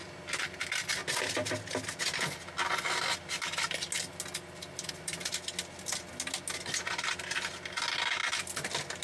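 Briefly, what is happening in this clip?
Schluter Ditra plastic uncoupling membrane being handled and pressed flat over a plywood subfloor: a quick, irregular run of scrapes, crinkles and sharp clicks, with a faint steady hum underneath.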